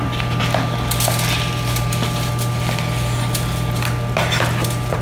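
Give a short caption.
A table knife scraping chopped banana off a plate into a baking dish and spreading it, with a few sharp taps of the knife against the plate and dish, over a steady low background hum.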